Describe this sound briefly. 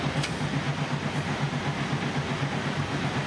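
Twin-head filling machine with suction nozzles running steadily.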